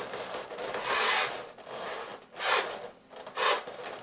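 A pen writing on an inflated latex balloon, its tip rubbing and squeaking across the rubber in separate strokes: a longer one about a second in, then two short ones.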